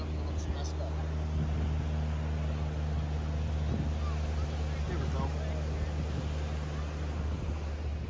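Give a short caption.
Wind buffeting the microphone over the rush of surf, with a steady low engine-like drone underneath.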